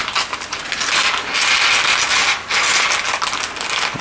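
A thin plastic bag crinkling as it is pulled and torn open by hand, with small hard plastic minifigure accessory pieces clicking and clattering onto a table.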